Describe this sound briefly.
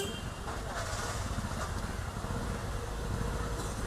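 A vehicle horn honking: one long blast of a single buzzy tone, a brief break.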